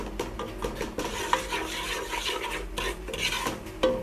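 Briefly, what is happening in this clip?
A wooden spoon stirring and scraping around a nonstick pot of melted butter and oil frying with turmeric, spices and dissolving chicken stock cubes, with a few sharper knocks of the spoon against the pot.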